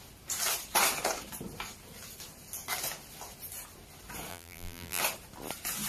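Paper and plastic play-food props being handled on a table: several short rustles and light taps, the loudest about a second in and again near the end.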